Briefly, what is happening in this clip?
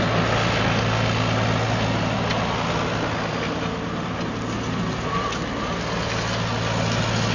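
Yanmar ViO38 mini excavator's diesel engine running steadily under hydraulic work as the boom, bucket and swing are operated, with a few short knocks along the way.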